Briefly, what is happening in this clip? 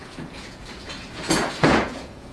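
Off-camera handling: scattered rustling and light knocks of parts being picked up.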